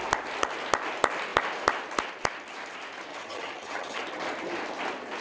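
Audience applauding, with loud, single hand claps close by, about three a second, that stop a little before halfway through while the applause goes on and slowly dies down.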